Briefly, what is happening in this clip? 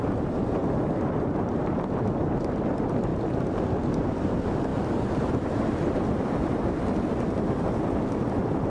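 Wind buffeting the microphone of a bike-mounted camera while riding, a steady heavy rush with no change throughout.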